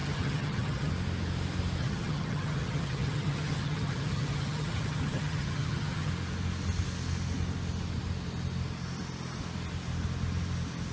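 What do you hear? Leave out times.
Small tractor running a round baler: a steady low engine drone with a hiss of field noise over it.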